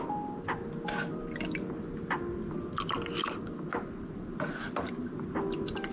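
Hot chocolate being ladled from a pot into a mug: scattered light knocks of the ladle against the pot and short splashes and drips of liquid.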